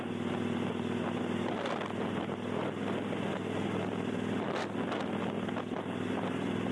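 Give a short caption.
Kawasaki Vulcan 800 V-twin engine running through Vance & Hines Straight Shots exhaust with the baffle plugs removed, with wind rushing over the microphone while riding.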